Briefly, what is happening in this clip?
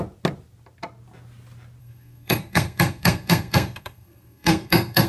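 Claw hammer tapping small nails to fix model railroad track to its cork roadbed.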